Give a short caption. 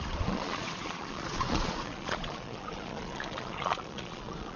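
Water splashing and sloshing in shallow backwater as people wade and stir it up to drive fish toward a staked net, with wind on the microphone.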